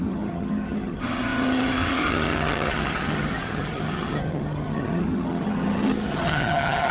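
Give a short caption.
Car engine accelerating hard from inside the cabin.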